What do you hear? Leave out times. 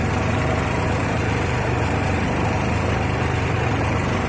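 Small fishing boat's motor running steadily at speed, with water rushing along the hull.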